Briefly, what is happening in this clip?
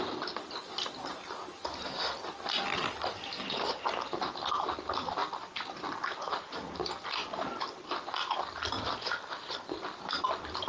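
Close-miked chewing and lip-smacking of chewy spicy intestines with rice, eaten by hand: many irregular wet clicks and smacks.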